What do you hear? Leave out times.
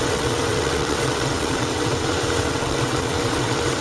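Cabin noise of a Boeing 737-700 on short final: the steady rush of its CFM56 engines and the airflow.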